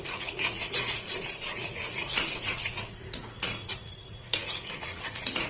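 Spatula stirring a simmering potato curry in a metal kadai, scraping and knocking against the pan in repeated strokes.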